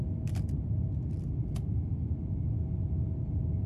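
Steady low rumble of an airliner's engines and rushing air heard inside the cabin, with a faint steady whine above it. A few light clicks come between about half a second and two seconds in.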